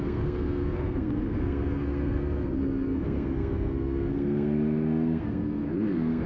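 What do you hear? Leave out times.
Yamaha YZ dirt bike engine pulling away from low revs and accelerating through the gears. Its pitch climbs and drops back at each upshift, several times.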